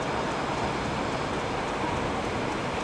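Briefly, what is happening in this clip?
Steady rushing hiss of a standing Peppercorn Class A1 steam locomotive, 60163 Tornado, blowing off steam while it waits at a signal.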